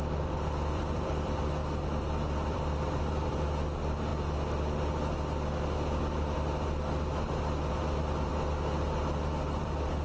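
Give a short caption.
Light single-engine aircraft's piston engine and propeller running steadily in flight, heard from inside the cabin.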